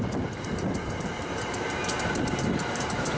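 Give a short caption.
SEPTA Comet push-pull passenger coaches rolling past.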